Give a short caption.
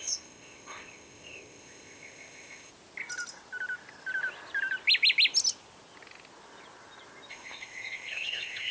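Nightingale singing: a string of separate, varied phrases with short pauses between them, each mixing clear whistled notes with fast repeated rattling trills.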